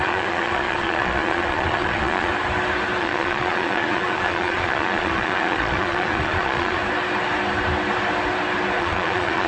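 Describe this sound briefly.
Steady background hum and hiss, even throughout, with one faint tick late on.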